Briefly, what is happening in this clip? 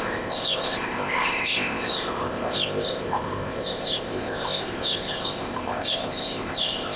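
Small birds chirping busily.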